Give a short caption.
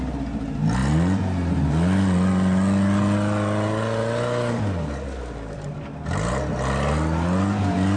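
UAZ-469 off-roader's engine revving hard under load as it churns through deep mud, rising and falling in pitch over and over, with brief drops between the pushes.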